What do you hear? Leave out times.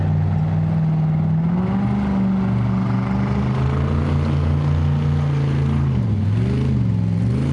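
Formula Offroad hillclimb buggy's engine running hard at high revs, the pitch stepping up and down and dipping sharply several times as the throttle is lifted and reapplied on the climb.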